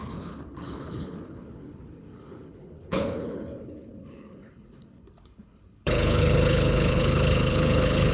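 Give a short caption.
A few faint knocks and a clank.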